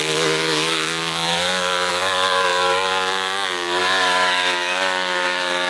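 Modified hill-climb motorcycle engine held at high revs as the bike climbs a steep dirt slope. The revs dip and pick up again right at the start, then hold a steady high pitch with a slight change about three and a half seconds in.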